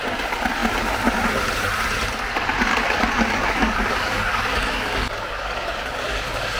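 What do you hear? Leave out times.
Hornby Class 156 Sprinter model, a 00 gauge two-car diesel unit, running along the layout track: the steady running noise of its motor and wheels on the rails.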